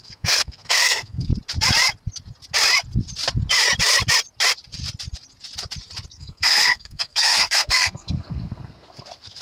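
Hedge branches being cut back by hand: irregular short rasping strokes, some in quick runs of three or four, mixed with the rustle of the cut growth.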